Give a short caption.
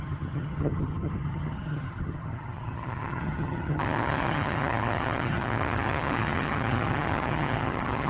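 Gusty wind rumbling on the microphone over the sound of jet airliners.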